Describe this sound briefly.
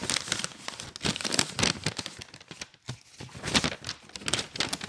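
Paper book pages being flipped and turned fast and roughly, a dense crackling rustle of paper in bursts with a few brief pauses.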